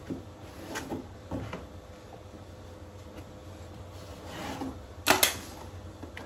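Wallpaper being trimmed at the bottom edge with hand tools: soft scraping and rubbing with a few light clicks, and one louder sharp crackle about five seconds in.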